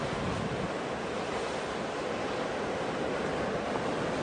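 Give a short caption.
Ocean surf: waves breaking and washing in a steady, continuous rush with no single crash standing out.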